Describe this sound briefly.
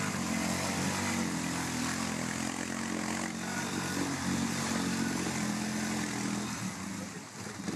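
ATV engine revving hard as its wheels spin and churn through deep mud, with mud and water spraying.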